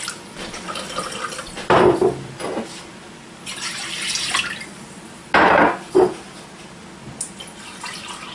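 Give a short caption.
Jerky brine being made: a dark liquid glugs from a bottle into glass and plastic mixing bowls, with clinks and knocks as bottles, bowls and a spoon are handled and set down on the counter.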